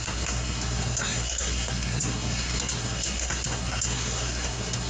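Computer keyboard typing, faint: a quick, irregular run of key clicks over a steady low hum.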